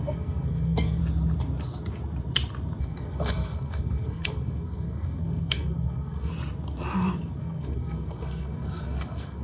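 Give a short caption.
Close-up eating sounds of chowmein noodles being chewed, with sharp clicks of metal forks against plates now and then, over a steady low hum.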